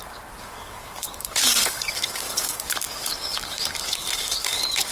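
Footsteps and rustling through overgrown vegetation, a scatter of small clicks, with one louder swish about one and a half seconds in. Small birds chirp faintly in the background with short, arching high calls.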